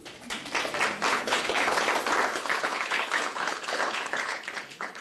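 Audience applauding: dense, many-handed clapping that builds about half a second in, thins toward the end and then cuts off abruptly.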